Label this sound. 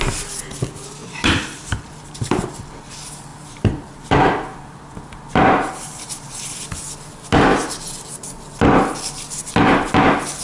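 dumpling mould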